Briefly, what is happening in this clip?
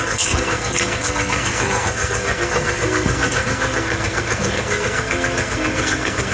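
Tractor engine running steadily, turning the PTO shaft that drives the hydraulic pump of a Ceccato Bull SPLT16-650 vertical log splitter.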